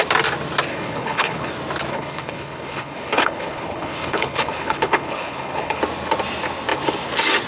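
Cordless drill-driver with a long screwdriver bit whirring in a short burst near the end, backing out a glove box screw. Before it, a few scattered light clicks and taps of the bit and hands against the plastic dash.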